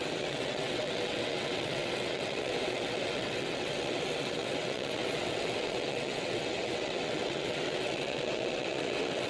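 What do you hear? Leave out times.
Steady roar of aircraft engines and rushing air, heard from inside an aircraft in flight.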